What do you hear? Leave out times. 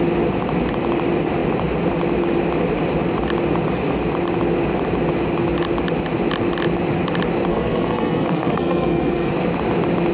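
Airbus A320 jet engines running at steady low power, heard from inside the cabin: an even rumble and rush of noise with a steady hum, without any spool-up, as the airliner taxis.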